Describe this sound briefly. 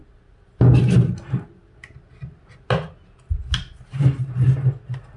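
Irregular clicks, knocks and scrapes of hard plastic as a Braun Satin Hair 7 hair dryer is handled and its plastic housing is pried apart at the handle with a plastic pry tool.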